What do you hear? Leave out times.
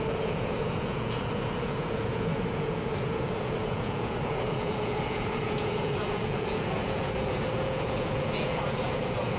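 Cabin sound of a Bombardier Movia C951 metro train running between stations: a steady rumble of wheels and running gear, with a thin whine that slowly shifts in pitch.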